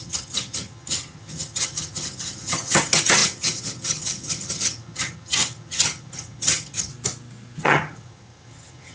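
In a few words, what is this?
paintbrush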